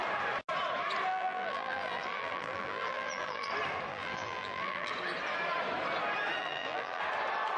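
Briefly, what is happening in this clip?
Basketball game sound in a large arena: a steady wash of crowd voices with the ball bouncing on the hardwood.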